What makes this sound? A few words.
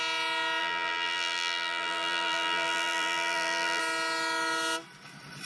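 train horn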